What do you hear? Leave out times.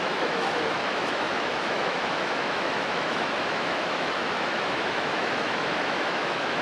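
Steady rush of the Umpqua River running high.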